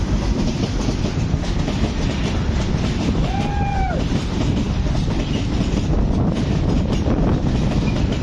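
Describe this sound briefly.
Freight train hauled by an Alstom 12,000 hp electric locomotive running past close by, with a steady loud rush of wheels on rail.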